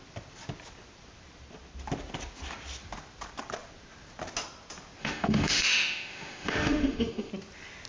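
Scattered light taps and scuffs of a puppy's paws on a cardboard box, with a sharper training-clicker click about five and a half seconds in marking the behaviour for a food reward.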